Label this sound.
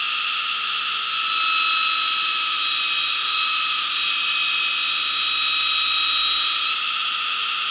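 belt grinder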